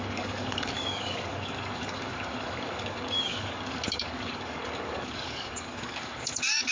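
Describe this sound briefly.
Wild birds calling: scattered short chirps and sliding whistled notes.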